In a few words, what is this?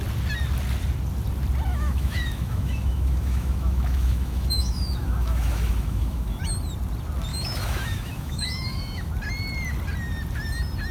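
gull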